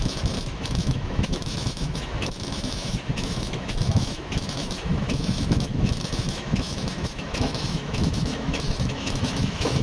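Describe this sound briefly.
Electric arc welding on a pickup's steel chassis: a steady crackling hiss, broken again and again by short pauses as the arc stops and restarts.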